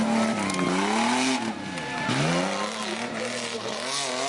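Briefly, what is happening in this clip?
Pickup truck engine revving hard as it drives off-road, its pitch rising and falling again and again as the throttle is worked on and off.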